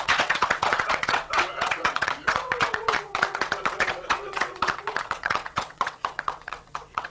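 A small group of people clapping their hands in quick, separate claps, easing off slightly toward the end, with a voice heard over the clapping in the middle.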